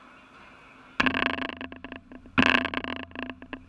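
Two loud knocks close to the microphone, about a second and a half apart, each followed by a short rattling clatter, typical of the padel court's glass-and-mesh enclosure being struck near the camera.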